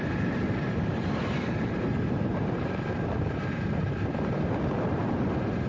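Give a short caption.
Motorcycle on the move at a steady pace, its engine and the rush of the ride loud and even.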